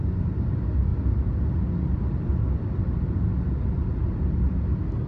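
Steady low rumble of a moving car, heard from inside the cabin: road and engine noise with no distinct events.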